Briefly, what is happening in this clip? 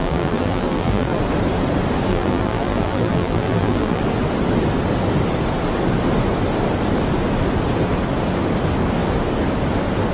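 Muddy floodwater rushing through rocky rapids.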